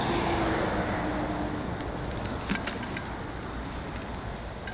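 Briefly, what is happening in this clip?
Motorway traffic noise.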